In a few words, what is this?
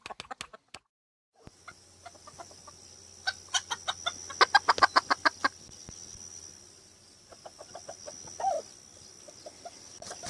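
rooster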